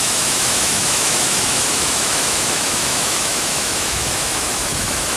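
Strong wind blowing, a steady rushing hiss with a low rumble of wind on the microphone beneath it.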